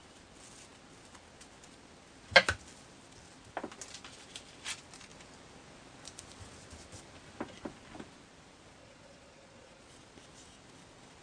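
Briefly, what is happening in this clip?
Plastic food film being pulled from its dispenser, cut and wrapped around a wooden cutting board: scattered short crinkles, rustles and taps.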